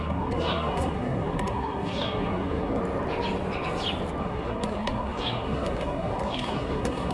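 Birds calling around the yard: short falling chirps, about one or two a second, over a steady background hum.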